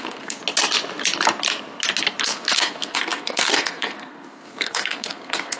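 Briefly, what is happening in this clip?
Plastic model-kit runners and their clear plastic bag being handled: irregular crinkling and light clicking.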